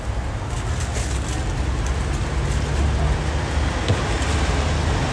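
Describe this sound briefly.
Road traffic going by, engine noise swelling and fading as vehicles pass.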